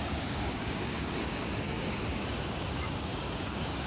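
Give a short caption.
Giessbach Falls, a large mountain waterfall running high after heavy rain: a steady, loud rush of falling water over rocks.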